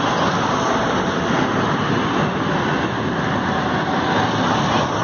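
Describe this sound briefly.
Road traffic.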